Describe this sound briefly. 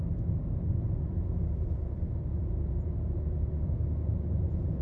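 Maruti Suzuki Baleno driving on the road, heard from inside the cabin: a steady engine and tyre rumble.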